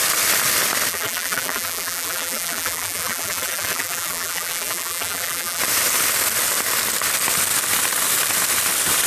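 Strips of chicken breast sizzling in oil in a hot frying pan while they are turned with metal tongs: a steady hiss with scattered small pops and clicks, and one sharper knock near the end.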